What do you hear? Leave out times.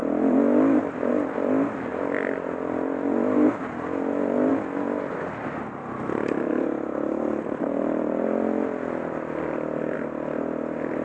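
Honda CRF450 dirt bike's single-cylinder four-stroke engine riding along a rough dirt track, the throttle opening and closing so the engine note rises and falls again and again.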